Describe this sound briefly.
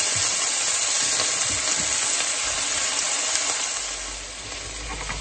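Steak frying in garlic butter in a nonstick frying pan.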